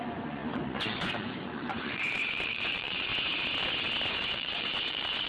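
A 5 L double-head extrusion blow molding machine running, with a steady mechanical din. Two sharp clacks come about a second in, then from about two seconds in a steady high-pitched hiss of air that keeps going.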